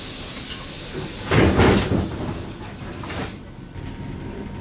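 Passenger train's pneumatic doors closing: a loud air hiss that fades, then the doors thud shut about one and a half seconds in, with a smaller clunk a second and a half later.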